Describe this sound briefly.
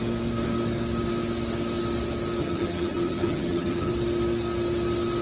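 Hydraulic metal scrap baler running: a steady electric motor and hydraulic pump hum and whine.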